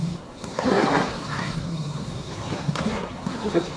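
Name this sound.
pool brush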